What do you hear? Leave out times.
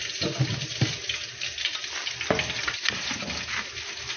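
Soaked rice grains sizzling as they are sautéed in melted butter in a stainless steel pot, with a wooden spatula scraping and knocking against the pot now and then.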